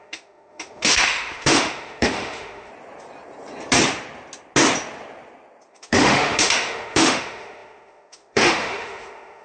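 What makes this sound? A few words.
rifle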